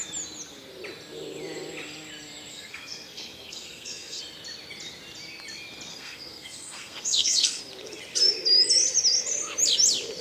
Soundscapes > Nature
Ambient soundscape of a Polish forest. Recorded in Poland, this track features various birdsong and natural background sounds typical for a forest environment. No human noise or mechanical sounds. Effects recorded from the field.